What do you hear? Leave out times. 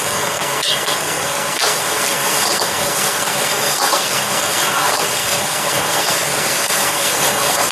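Wok stir-fry over a high gas flame: food sizzling with a steady hiss.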